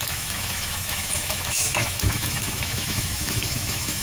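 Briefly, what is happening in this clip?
Creamy pasta sauce simmering in a frying pan, faint.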